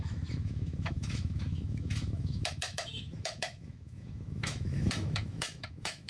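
Hammer striking a punch to peen over the rivets that fasten new lining to a truck drum-brake shoe, metal on metal. It comes as a run of sharp, uneven strikes: a cluster of about five around two and a half to three and a half seconds in, then about four more near the end.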